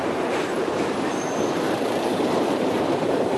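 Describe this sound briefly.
Passenger train rolling slowly over a steel sea bridge, its running noise mixed with a steady rush of wind on the microphone.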